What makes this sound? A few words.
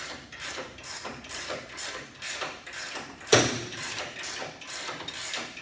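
ratchet wrench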